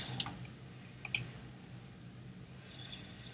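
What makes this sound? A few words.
computer mouse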